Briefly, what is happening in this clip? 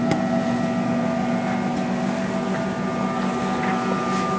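Refrigeration compressor of a home-built environmental chamber running with a steady, fridge-like hum.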